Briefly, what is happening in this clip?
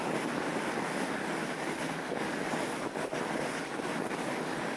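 Fat bike's wide tyres rolling steadily over snow on a frozen lake, with wind on the microphone.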